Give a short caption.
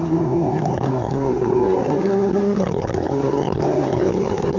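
Supercharged 6.2-litre V8 of a 2017 Camaro ZL1 at full throttle on track, heard inside the car.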